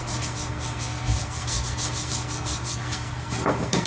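Dry brush rubbing cocoa powder over fondant in quick, repeated scratchy strokes, with a couple of light knocks near the end.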